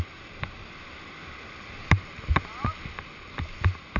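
Whitewater rapid rushing steadily around a paddle raft, with a string of sharp knocks and thumps against the raft, more frequent in the second half.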